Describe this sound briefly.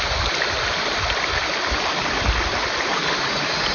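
Shallow river water flowing steadily over flat stones and gravel in a riffle.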